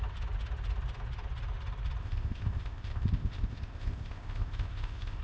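Case Maxxum 150's 6.7-litre six-cylinder diesel engine idling with a steady low rumble.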